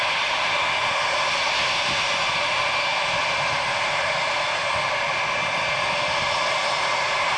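Boeing 707's four jet engines running steadily as the aircraft taxis: a steady whine over a rushing hiss.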